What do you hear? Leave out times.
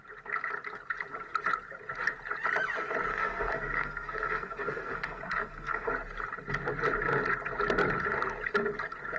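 Water lapping and splashing against the hull of a Laser sailing dinghy under sail, an irregular run of small slaps and gurgles.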